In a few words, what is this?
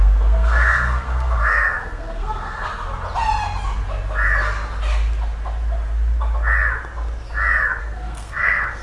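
chicken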